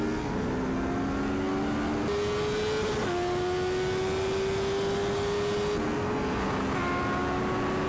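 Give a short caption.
Honda CBR650R inline-four with an Austin Racing slip-on exhaust.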